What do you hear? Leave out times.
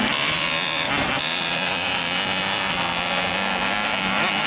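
Several small dirt bikes on a snowy motocross track, their engines revving up and down in pitch as they ride through the bends.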